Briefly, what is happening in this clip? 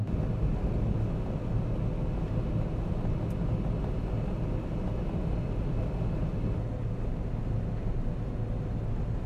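John Deere combine harvester running, heard from the cab.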